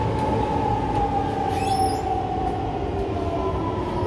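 Siemens C651 MRT train running, its traction motor whine falling slowly in pitch as the train slows, over the steady rumble of the wheels on the track. A brief high squeal, likely from the wheels, sounds about two seconds in.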